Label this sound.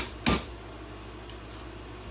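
hammer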